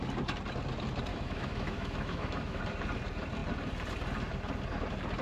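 Massey Ferguson 711 potato harvester working behind a Massey Ferguson 35 tractor: a steady clatter of its chains and webs over the low hum of the tractor engine, as it lifts sticky clay and potatoes.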